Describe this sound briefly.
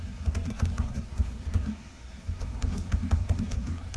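Typing on a computer keyboard: runs of quick key clicks.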